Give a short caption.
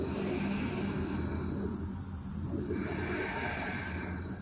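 A woman breathing slowly and audibly through the nose, Ujjayi-style yoga breath.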